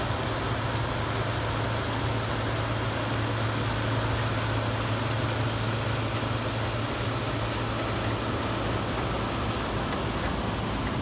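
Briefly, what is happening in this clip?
Steady motor noise: a low hum under a high-pitched whine, running evenly throughout.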